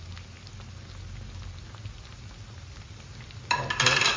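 A silicone spatula scraping grated mozzarella off a plate into a pan of thickened white cheese sauce, with the sauce faintly bubbling and small ticks of the spatula. A short, louder scraping clatter comes near the end.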